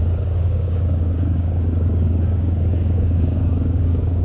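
Airboat engine idling: a loud, steady low drone.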